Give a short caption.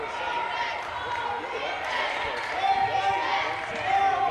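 Basketball dribbled on a hardwood gym court, bouncing repeatedly, under faint voices of players and spectators in the gym.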